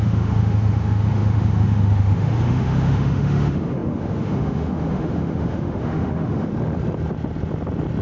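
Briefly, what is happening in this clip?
Engine and road noise from a vehicle driving along a road.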